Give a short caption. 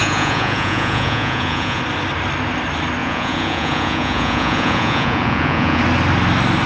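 Dental ultrasonic scaler running with its new handpiece's tip held in a glass of water.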